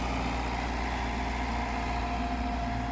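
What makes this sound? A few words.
tractor engine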